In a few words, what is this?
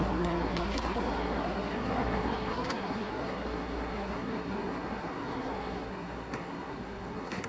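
vehicle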